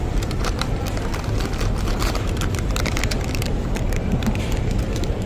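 Plastic wrapper of an instant noodle packet crinkling as it is picked up and handled. It gives a run of short crackles, thickest in the middle, with one sharp crackle at the end.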